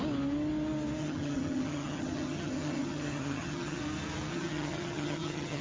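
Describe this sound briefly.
Yamaha Banshee's 350 cc two-stroke twin launching at full throttle, heard from the rider's seat.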